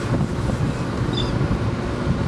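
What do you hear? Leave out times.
Steady low drone of a sportfishing boat's engine.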